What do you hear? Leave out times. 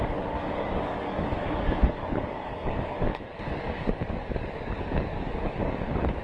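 Passenger train running on the rails, heard from inside the carriage.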